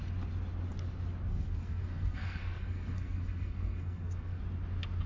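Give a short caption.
A steady low rumble throughout.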